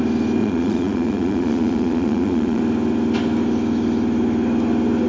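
Fire engine's diesel engine running steadily at close range, one even engine note throughout. A single short click comes about halfway through.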